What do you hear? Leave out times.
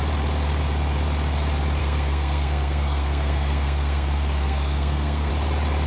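Large vertical band sawmill running steadily while sawing a trembesi (rain tree) slab, a loud continuous machine hum with a strong low drone.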